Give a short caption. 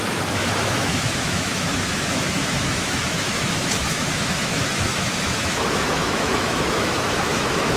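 Shallow rocky stream running over stones, a steady rushing of water.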